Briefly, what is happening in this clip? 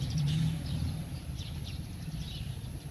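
Outdoor ambience.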